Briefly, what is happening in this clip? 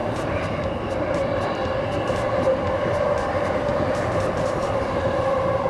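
Chuo Line electric commuter train running, heard from inside the driver's cab: a whine of several tones that slowly falls in pitch, over the rumble of wheels on rail.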